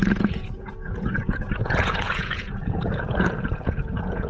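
Water rushing and bubbling around a camera held underwater while spearfishing, with a louder gush of water about one and a half seconds in.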